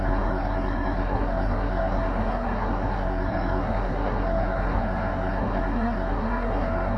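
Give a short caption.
Central air conditioner's outdoor condenser unit running: a steady hum of the compressor and condenser fan, with a low tone and a higher tone held evenly throughout.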